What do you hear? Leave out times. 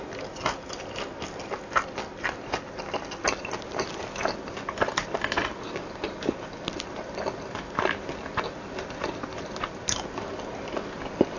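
Close-miked chewing of crispy fried chicken glazed in sauce: a run of irregular crunches and crackles with wet mouth sounds.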